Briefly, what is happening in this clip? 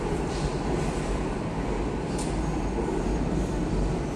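Madrid Metro series 2000B train pulling out of the platform and running into the tunnel: a steady rumble of wheels and running gear that slowly fades.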